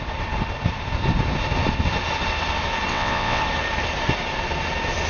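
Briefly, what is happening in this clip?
EP20 dual-system electric locomotive and its passenger train approaching on the main line. A steady high whine grows louder as the train nears, over a low rumble with a few scattered low thumps.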